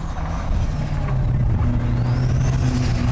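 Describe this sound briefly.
Dodge Neon autocross car's engine running hard through a cone course, its note rising and falling as it accelerates and slows between turns.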